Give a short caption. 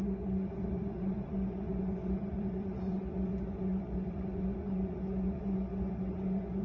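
Steady cabin drone inside a Bombardier CRJ-200 standing still with its two rear-mounted GE CF34 turbofans idling: a low rumble under a constant hum.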